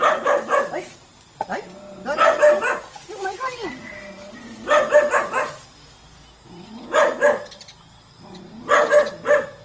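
A dog barking in repeated bouts, about one every two seconds.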